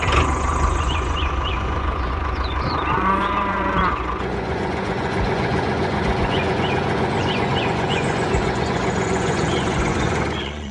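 A motor running steadily, cutting out just before the end, with a cow mooing once about two and a half seconds in and birds chirping.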